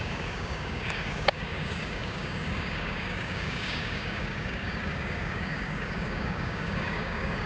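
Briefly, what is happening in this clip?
Diesel locomotives of an approaching BNSF train rumbling steadily in the distance.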